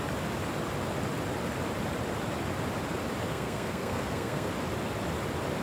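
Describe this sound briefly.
Waterfall: a wide sheet of fresh water pouring over a low weir and rushing over rocks, a steady, unbroken rush of water.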